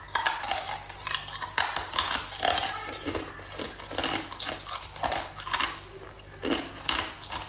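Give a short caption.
Chunks of hard ice crunched and cracked between the teeth in quick repeated bites, with ice pieces clattering against each other in a plastic tub as they are picked out. A steady low hum runs underneath.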